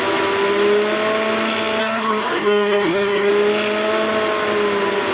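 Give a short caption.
Handheld electric blower running with its air jet pushed into a PC case fan to spin it as a generator: a steady motor hum over a rush of air.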